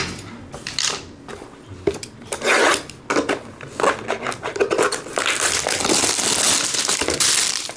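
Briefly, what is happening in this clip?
Plastic shrink wrap being slit with a utility knife and stripped off a sealed trading-card box.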